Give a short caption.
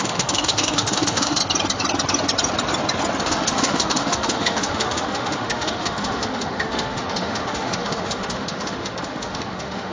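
BR Class 24 diesel locomotive's Sulzer six-cylinder engine running as the locomotive pulls away, with a rapid clatter of clicks. The sound fades steadily as it draws into the distance.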